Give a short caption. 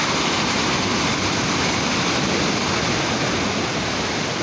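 Rough sea surf.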